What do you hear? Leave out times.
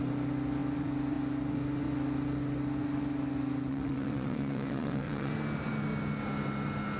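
Electric motor and propeller of a Phoenix 2000 RC glider running under power, a steady hum over a constant rush of noise, kept on throttle because the canopy-mounted camera acts as an airbrake.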